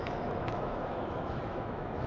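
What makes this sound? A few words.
table tennis ball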